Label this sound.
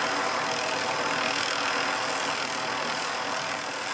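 helicopter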